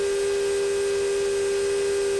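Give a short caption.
Europa light aircraft's engine and propeller running at taxi power: a steady, even drone at one pitch with overtones.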